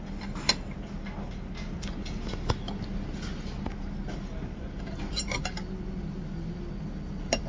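Metal fork and knife clinking and scraping on a ceramic plate while cutting food, with a few sharp clinks spread through. Under it runs a steady low hum.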